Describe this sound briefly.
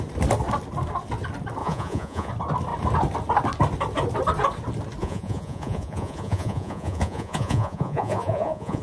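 A flock of chickens clucking and squawking as they crowd out through the coop's pop door, over steady low background noise.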